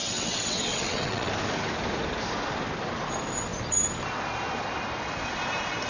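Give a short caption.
Road traffic going by, cars and heavier vehicles.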